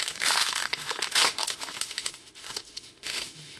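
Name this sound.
card pack wrapper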